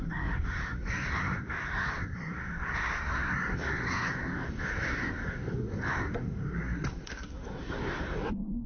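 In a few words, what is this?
birds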